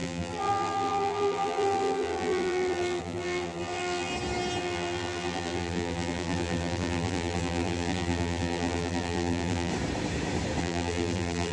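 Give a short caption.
Indian Railways WAG-9 electric freight locomotive horns sounding several long blasts in the first two-thirds, at a few different pitches, one sliding slightly lower. From there on comes the steady rumble and clickety-clack of a long freight train's wagons rolling past at speed.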